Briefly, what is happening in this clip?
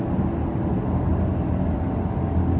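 Kintetsu 2610-series electric train running at speed, heard from inside the passenger car: steady rolling noise of wheels on rail with motor hums.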